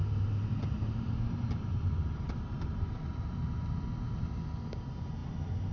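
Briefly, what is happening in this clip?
Engine and road noise heard inside a moving car's cabin.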